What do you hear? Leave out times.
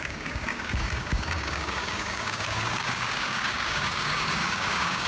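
HO-scale Model Power/Playart Shinkansen bullet train running on model railway track: a small electric motor's whine over the rattle of wheels on the rails.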